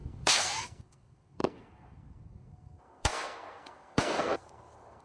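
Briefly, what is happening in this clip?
Bird-scaring pyrotechnic shells fired from a pistol launcher and a shotgun.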